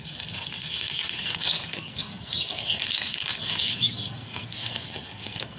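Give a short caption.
Stiff pineapple leaves rustling and scraping, with sharp crackles, as a hand grips and pushes at the fruit on the plant.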